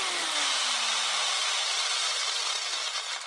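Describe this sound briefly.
Brushless inrunner electric motor in an RC touring car spinning the drivetrain on a bench stand.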